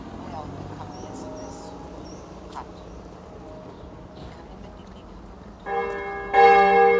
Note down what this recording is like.
Listening to the midday bells as conversations and all else goes by.